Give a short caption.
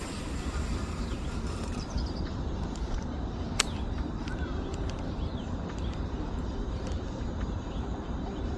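Outdoor waterside ambience.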